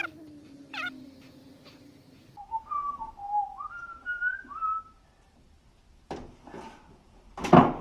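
A person whistling a short tune, a run of notes stepping up and down, for about two and a half seconds midway. A brief loud scuffing noise comes near the end.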